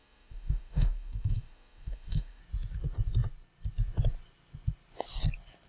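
Computer keyboard typing: irregular runs of key clicks with short pauses, as a login username and password are entered.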